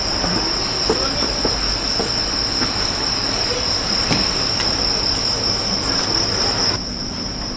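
Crickets trilling in one steady, unbroken high-pitched note, with a few faint taps.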